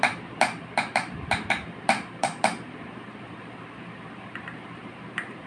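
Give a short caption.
A rose-ringed parakeet knocking a small plastic cup on a terrazzo floor.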